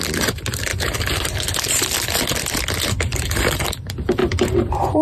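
Baseball card pack wrapper crinkling and tearing as it is opened by hand: a rapid run of small crackles and clicks that thins out about four seconds in.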